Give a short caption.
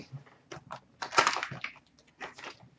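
Hockey card boxes and pack wrappers being handled and torn open: irregular clusters of rustling, crinkling and tearing with short silent pauses between them.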